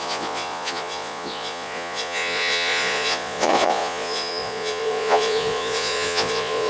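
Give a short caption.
South Shore Line electric commuter train approaching.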